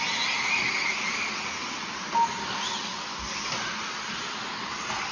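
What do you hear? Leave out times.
4WD RC buggies racing, a shifting whirr of motors and tyres.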